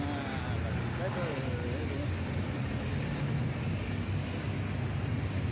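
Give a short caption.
Steady road traffic rumble.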